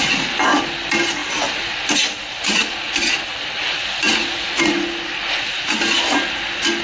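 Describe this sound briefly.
Cabbage stir-frying in a hot metal wok: a steady sizzle, with a metal spoon scraping and clacking against the pan in quick, irregular strokes as the vegetables are stirred and tossed.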